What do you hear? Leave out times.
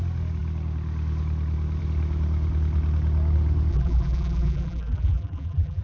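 Piston engine of a single-engine light propeller plane running steadily as the plane rolls along the runway.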